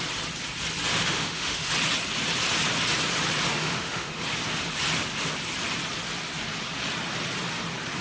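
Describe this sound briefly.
Storm wind and heavy driving rain, a dense rushing noise that swells and eases in gusts, with the wind buffeting the microphone.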